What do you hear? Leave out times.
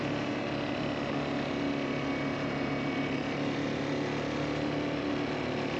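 Quad bike (ATV) engine running under way at a steady speed.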